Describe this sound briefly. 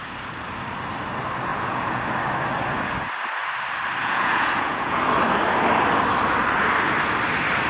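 Road traffic noise of a Mercedes-Benz Sprinter ambulance van driving out onto the road and away.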